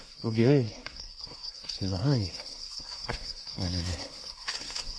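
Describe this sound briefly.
Steady, high-pitched chirring of insects from the forest, with four brief vocal calls from people cutting across it.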